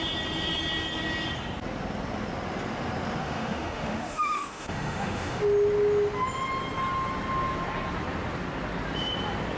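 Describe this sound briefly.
City road traffic noise, with vehicle horns sounding several times.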